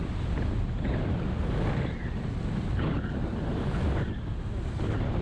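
Wind buffeting a GoPro's microphone as a skier moves over groomed snow, a loud steady rumble with the skis hissing on the snow and a few brief swishes.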